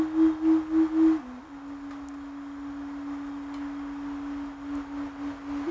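Singing bowl sounding one sustained pure tone that pulses about three times a second. A little under one and a half seconds in, the pitch drops slightly and the tone carries on steadier and softer.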